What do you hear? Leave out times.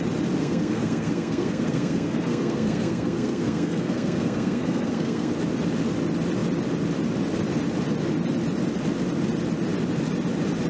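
Steady, loud rumble of a Boeing 737-700 and its CFM56-7B engines, heard from inside the passenger cabin, unchanging throughout.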